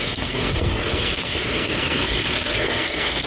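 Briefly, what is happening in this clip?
Stiff bristle brush scrubbing foaming degreaser on an engine, an uneven scratchy hiss.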